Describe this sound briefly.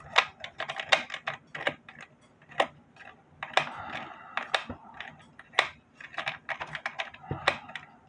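Wooden cuckoo clock case and its brass movement being handled: a run of irregular small clicks, knocks and rattles as it is turned over in the hands.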